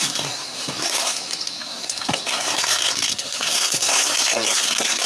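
Packaging crinkling and rustling, with small clicks and knocks, as boxes of syringes and a plastic case of medical supplies are handled.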